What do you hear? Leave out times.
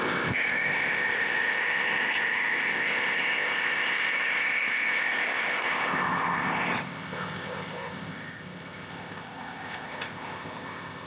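A motor vehicle engine running.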